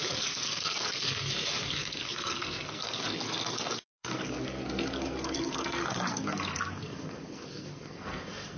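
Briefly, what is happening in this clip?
Hands swishing and splashing melinjo leaves in a plastic basin of water as they are washed, with water dripping.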